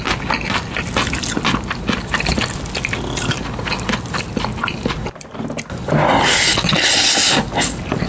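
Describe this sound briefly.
Close-up mukbang eating sounds: slurping spicy cold noodles off chopsticks and chewing them, noodles mixed with chopped aged kimchi, with many small wet, crunchy chewing clicks.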